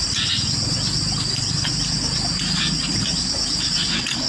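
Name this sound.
insects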